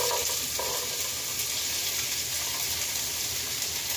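Chopped onion and red and orange bell pepper dropped into a pot of hot oil, sizzling loudly the instant they hit and then frying with a steady hiss.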